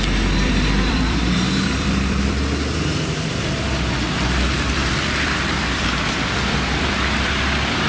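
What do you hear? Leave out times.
City buses idling at a stop with a steady low engine rumble over street traffic noise.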